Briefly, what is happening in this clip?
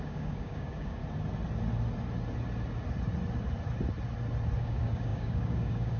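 Class 221 Super Voyager diesel-electric train's underfloor Cummins diesel engines idling steadily.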